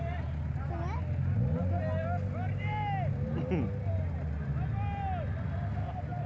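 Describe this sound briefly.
Engines of off-road rally cars revving hard in a muddy bog, with the pitch repeatedly rising and falling as the drivers push through the mud.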